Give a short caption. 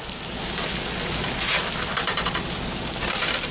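Pancakes sizzling in a hot nonstick frying pan while a plastic spatula slides under them and flips them over. Several sharp taps and scrapes of the spatula on the pan cut through the steady sizzle.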